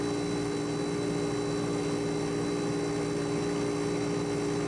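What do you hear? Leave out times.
Compressor of a vintage Westinghouse AC051M7Q7 5,000 BTU window air conditioner running steadily, a loud even hum that does not change; the owner thinks it is a reciprocating compressor.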